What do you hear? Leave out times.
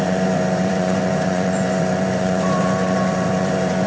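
A steady machine hum at a constant pitch.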